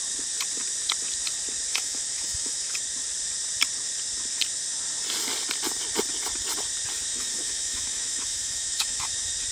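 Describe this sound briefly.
A person chewing and biting crunchy vegetables with the mouth close to the microphone: scattered sharp crunches and clicks over a steady high hiss.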